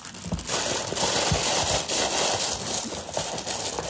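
Tissue paper rustling and crinkling as it is folded and pushed down into a cardboard box, with a couple of soft knocks early on.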